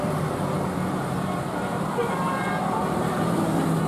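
A tour bus passing with its engine running in a steady low drone, and its horn tooting.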